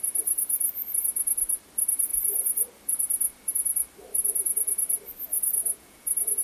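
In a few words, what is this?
insect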